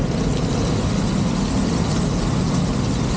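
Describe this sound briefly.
Steady rushing noise of riding a bicycle through heavy rain in city traffic: rain and wind on the microphone and tyres on the wet road.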